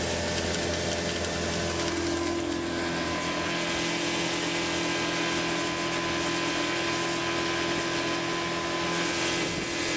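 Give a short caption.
A 1983 90 hp V4 two-stroke outboard running steadily at planing speed, pushing a runabout across open water.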